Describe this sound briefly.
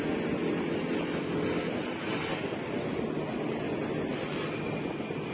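Engine drone and road noise heard from a moving vehicle in traffic, with wind on the microphone.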